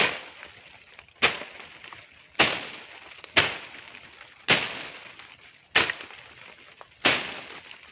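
A long curved machete slashing through brush in steady swings: eight sharp cutting strokes, about one a second, each trailing off in a short rustle of leaves.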